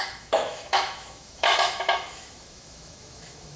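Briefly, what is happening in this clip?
Light metallic clicks and clinks of hand tools and bolts being worked on a small generator engine.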